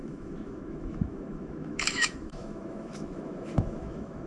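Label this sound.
camera shutter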